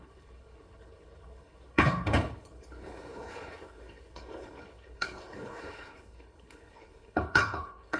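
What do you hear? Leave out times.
Cookware clanking and stirring.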